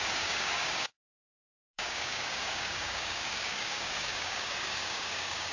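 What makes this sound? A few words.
stream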